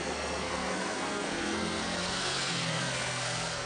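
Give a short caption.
A car driving past close by.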